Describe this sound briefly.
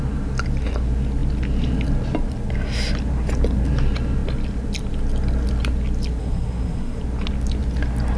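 Cooked crab shell being cracked and picked apart by hand, scattered small clicks and crackles, along with close-up chewing of the crab meat. A steady low hum runs underneath.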